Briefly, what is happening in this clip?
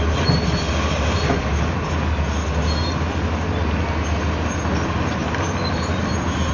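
Heavy diesel construction machinery at work.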